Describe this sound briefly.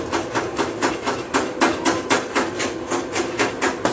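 Stick (coated-electrode) arc welding on thin truck-cab floor sheet.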